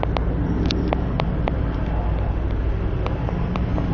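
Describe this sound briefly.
A helicopter flying overhead, a steady low drone.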